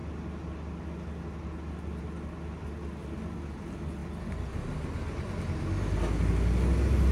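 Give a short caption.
Scania N230UD double-decker bus's diesel engine idling steadily, heard from inside the passenger cabin while the bus stands still.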